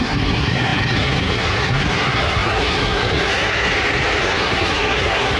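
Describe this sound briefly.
Airbus A380's four turbofan engines running at taxi power: a steady jet whine over a broad rush of engine noise.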